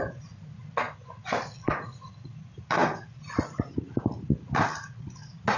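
Metal slotted spoon scraping and knocking on a steel tray as soaked rice is pushed off it into a pot of boiling water, in short irregular scrapes and clanks. The sharpest knock comes about one and a half seconds in, a quick run of clanks about three and a half seconds in, and a longer, louder scrape near the end.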